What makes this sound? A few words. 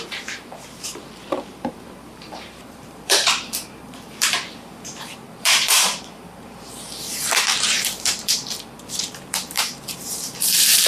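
plastic wrap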